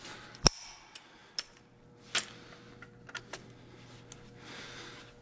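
Long torque wrench gives one sharp, loud click about half a second in as a main bearing cap bolt on a Detroit Diesel Series 60 block reaches its set torque. A few lighter clicks and taps follow, with a rustle near the end.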